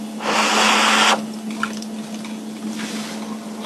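A person blowing once on a spoonful of hot food to cool it, a breathy blow lasting about a second; afterwards only a faint steady hum.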